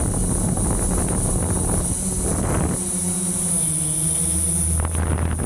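Quadcopter drone's electric motors and propellers running in a hover, with wind buffeting the onboard camera's microphone. Under a steady high whine, the motor hum shifts pitch slightly midway, and a deeper hum comes in near the end.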